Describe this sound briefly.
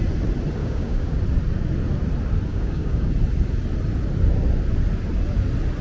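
Wind buffeting the microphone.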